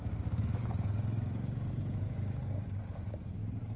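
Small ATV (quad bike) engine running with a fast, low pulsing, slowly growing fainter as the quad moves off.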